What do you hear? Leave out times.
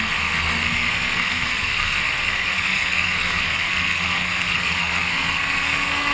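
Car driving at speed: a steady rush of wind and road noise over the low hum of its engine.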